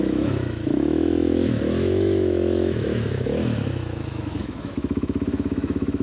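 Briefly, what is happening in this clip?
KTM enduro motorcycle engine working under load through a rocky rut, its pitch rising and falling with repeated bursts of throttle.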